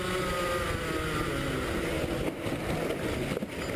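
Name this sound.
go-kart engine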